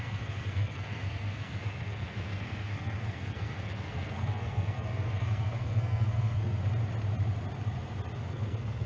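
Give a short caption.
OO gauge model trains running along the layout's track: a steady rumble and whirr of wheels and motors with a low hum.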